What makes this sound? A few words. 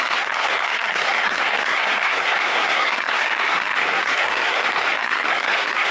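applause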